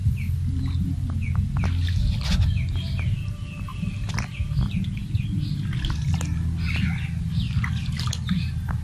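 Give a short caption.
Birds chirping on and off, in short scattered calls, over a steady low rumble.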